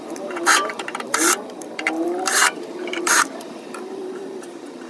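Cordless drill-driver whirring in short spurts, its motor speeding up and slowing down as it backs screws out of the inverter's metal side cover, with four sharp rattling clicks in the first three and a half seconds.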